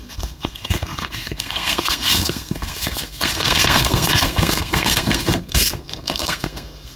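A paper mail envelope being torn open and handled, with crinkling and rustling of paper, loudest about three and a half to four and a half seconds in.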